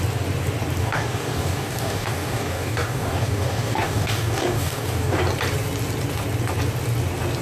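Chopped red onions sizzling in oil in a nonstick frying pan while a wooden spatula stirs them, clicking and scraping against the pan now and then. A steady low hum runs underneath.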